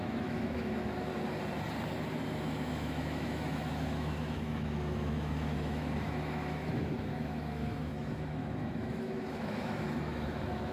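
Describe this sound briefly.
Toro Groundmaster 7210 zero-turn mower's 33 hp Kubota three-cylinder diesel engine running steadily as the mower drives.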